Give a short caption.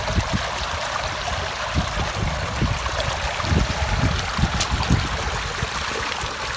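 Muddy water flowing steadily along a narrow ditch out of a culvert, with a few small knocks and splashes scattered through it as a person wades in the flow and pulls at debris.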